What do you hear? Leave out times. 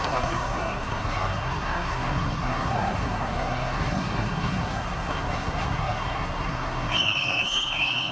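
Street crowd chatter over idling and moving emergency-vehicle engines, police trucks and an ambulance among them.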